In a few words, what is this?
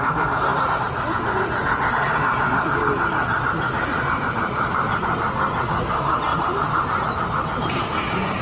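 toy train motor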